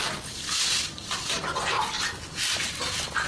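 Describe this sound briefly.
Water poured from a mug onto a wet mortar bed and smeared over it by hand, with soft splashing and wet rubbing strokes.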